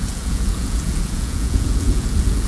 Soundscapes > Nature
Medium Rain - July 2025
Recorded with an iPhone XR.
nature, thunderstorm, rain, field-recording, weather, storm, wind, thunder